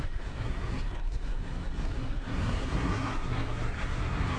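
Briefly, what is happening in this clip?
A farm tractor's diesel engine running steadily under load as it pulls a mounted plough through stubble, with a constant low hum.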